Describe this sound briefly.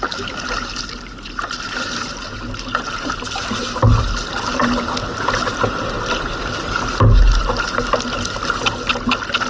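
A sit-on-top kayak being paddled: the double-bladed paddle dips and splashes in the water, with water lapping against the hull and a few stronger low thumps.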